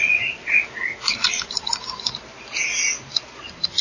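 Computer keyboard keys clicking as a search is typed: a few quick keystrokes about a second in and another run near the end, faint.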